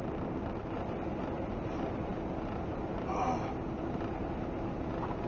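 Steady drone of a semi truck at highway speed, heard from inside the cab: engine hum mixed with tyre and road noise.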